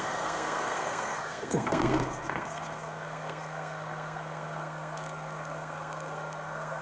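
A steady hiss cuts off about one and a half seconds in, followed by a short clatter of hard objects, the loudest moment. A faint steady low hum follows, with a few small clicks.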